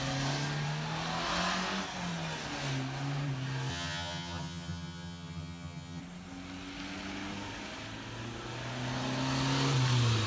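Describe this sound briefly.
Subaru Sambar kei truck's EN07 four-cylinder engine running.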